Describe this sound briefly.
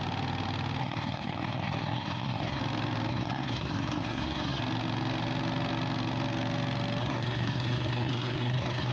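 Small engine of a ride-on snowblower tractor idling just after a cold start, warming up with the auger not engaged.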